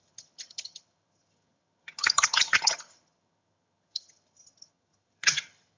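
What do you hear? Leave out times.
Clear jelly slime squelching and popping as it is squeezed out of plastic jars and kneaded by hand, in a series of short bursts of wet clicking and crackling with quiet pauses between them.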